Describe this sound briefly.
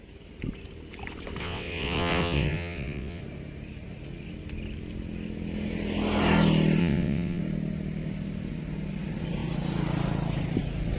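Motor vehicles passing on a road.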